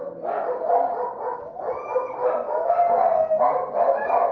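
Many kennelled dogs barking and howling at once, their calls overlapping without a break, with one drawn-out howl in the middle.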